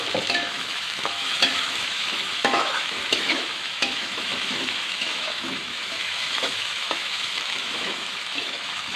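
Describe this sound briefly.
Sliced chilies, shallots and tomato sizzling in hot oil in a wok while being stir-fried with a metal spatula, which scrapes and knocks against the pan in frequent irregular strikes, some with a short metallic ring.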